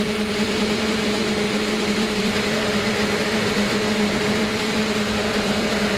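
Electric motors and propellers of an RC tricopter droning at a steady pitch, heard through the onboard camera's microphone over a constant hiss.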